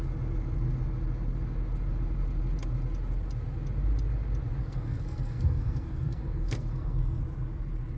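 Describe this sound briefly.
Car driving on the road: a steady low rumble of tyres and engine.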